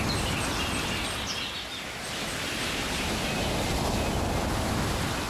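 Steady rushing noise of wind and water, with no clear engine tone, dipping a little partway through and fading out at the end.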